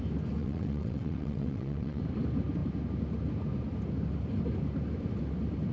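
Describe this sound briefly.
Steady low rumble of a vehicle in motion.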